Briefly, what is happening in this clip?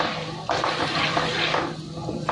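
Ground fenugreek and fennel with nigella seeds frying in hot mustard oil in a non-stick wok, a steady sizzle.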